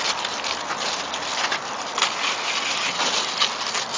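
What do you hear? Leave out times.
Dog's hind paws, small wheelchair wheels and footsteps crunching over crusted, melting snow and ice, a stream of irregular crunches and clicks.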